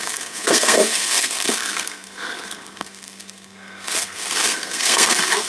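Footsteps crunching and rustling through dry leaves and brush, with a sharp crack under a second in and more rustling bursts near the end.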